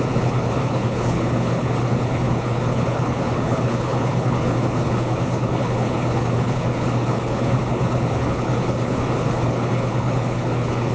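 Steady low machine hum with a constant rushing noise, unchanging throughout.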